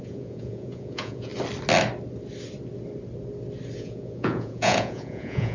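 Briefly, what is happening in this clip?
Handling of watercolour painting tools on a plastic-covered table: a few short knocks and brushy scrapes.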